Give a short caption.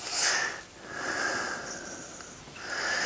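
A man breathing loudly through his nose close to the microphone: three long breaths, one carrying a faint whistle, with a small click just before the first.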